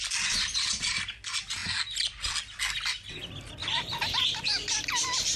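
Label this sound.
budgerigar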